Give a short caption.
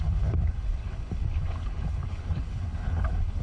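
Hooked tarpon thrashing at the surface beside a kayak.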